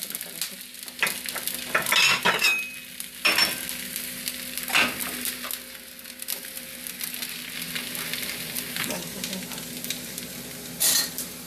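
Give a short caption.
Broth-dampened corn tortillas sizzling quietly on a hot comal, with a few sharp clinks and knocks of a spoon against a bowl.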